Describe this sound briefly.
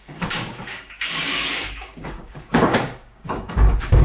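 A window being closed by hand.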